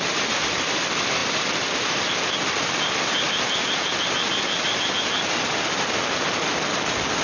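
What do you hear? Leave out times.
Steady rushing of fast-flowing muddy floodwater mixed with heavy rain.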